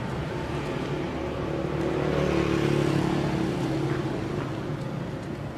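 Street traffic, with a motor vehicle's engine passing close by: it grows louder to a peak about halfway through, then fades.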